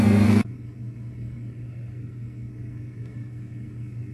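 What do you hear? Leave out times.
Steady low machine hum, like a small motor or fan running.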